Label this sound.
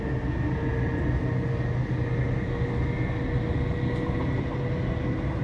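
electric train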